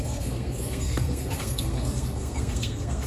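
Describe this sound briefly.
Supermarket store ambience: a steady low hum with scattered light clicks and taps.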